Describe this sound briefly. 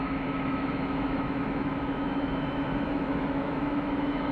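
Jet engines of the Japanese government's Boeing 747-400 running steadily.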